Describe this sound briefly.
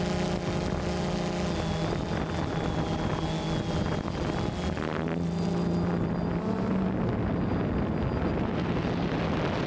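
Multirotor drone's electric motors and propellers buzzing steadily as it hovers, the pitch shifting a couple of times as the motors change speed, with wind rushing over the onboard microphone.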